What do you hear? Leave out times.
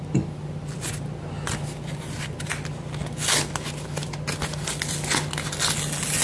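Foil Pokémon booster-pack wrapper being torn open and crumpled by hand.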